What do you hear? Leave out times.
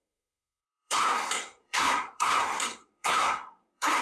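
Starter motor of a 406 cubic-inch V8 bumping the engine over in five short bursts, each starting sharply and fading out, to inch the timing mark to top dead centre on number one cylinder.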